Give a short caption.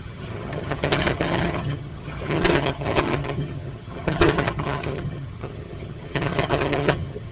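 Steel rolling pin pressed and rolled back and forth over crushed Nexo chalk, crunching and scraping as it grinds the lumps into powder.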